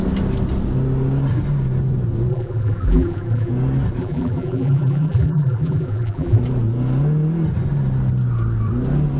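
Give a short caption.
Dodge Neon SRT-4's turbocharged four-cylinder engine heard from inside the cabin while being driven hard around an autocross course.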